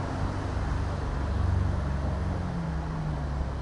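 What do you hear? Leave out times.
Street traffic passing.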